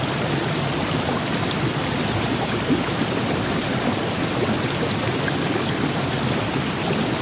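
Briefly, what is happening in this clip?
The Virgin River flowing: a steady, even rush of running water.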